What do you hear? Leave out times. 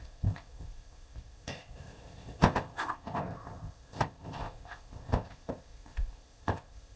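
Kitchen knife knocking and scraping on a chopping board while fresh ginger is peeled: irregular sharp clicks and taps.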